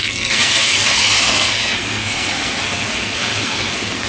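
Water poured from a plastic pitcher into a cooking pot of sautéed chicken and vegetables, splashing loudest for about the first two seconds. A steady hiss carries on after the pour.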